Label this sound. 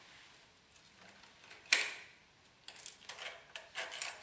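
carbon fiber part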